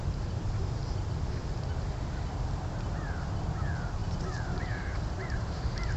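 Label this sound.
bird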